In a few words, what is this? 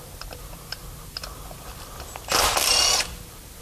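cordless drill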